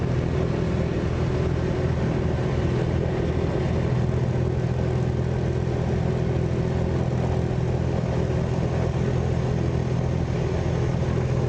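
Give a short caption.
Piston engines of a Lisunov Li-2, Shvetsov ASh-62IR nine-cylinder radials, running steadily at taxi power with their propellers turning: a loud, even drone with no change in revs.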